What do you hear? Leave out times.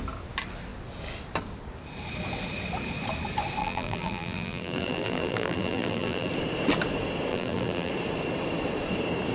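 Sharp clinks and taps of camping cookware being handled.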